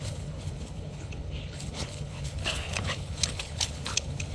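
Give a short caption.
Small dogs playing and running through dry leaf litter.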